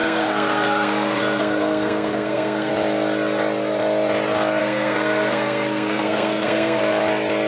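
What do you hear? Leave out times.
Small petrol engine of a garden power tool running steadily at high speed, its pitch wavering slightly now and then.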